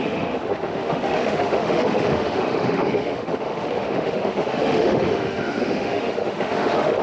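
Pink-liveried EMU local train's coaches running past close by at speed: a steady rumble and rattle of wheels on rail, with repeated knocks over the rail joints and a faint high whine above.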